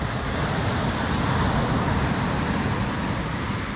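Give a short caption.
Sea waves breaking and washing up a sand-and-pebble beach.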